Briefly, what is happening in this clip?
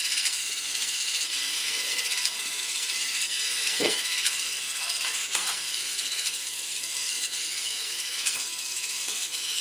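Small servo gears in an E-flite Delta Ray One's wings cycling the elevons up and down while the GPS module searches for satellites: a faint mechanical gear chatter, broken by three short knocks as the foam plane is handled.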